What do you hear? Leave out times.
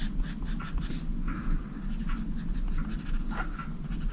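Kelp Green Prismacolor Premier coloured pencil shading on colouring-book paper: a steady run of quick, small scratching strokes.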